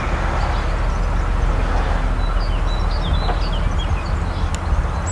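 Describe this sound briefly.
Outdoor trackside ambience: songbirds chirping repeatedly over a steady low rumble, with a distant electric train faintly heard approaching along the line.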